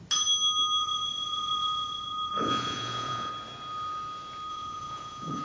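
A meditation bell struck once, ringing on in a long, slowly fading tone with several clear overtones. This marks the end of a 30-minute sitting. Robe cloth rustles partway through and there is a soft bump near the end as the sitter bows to the floor.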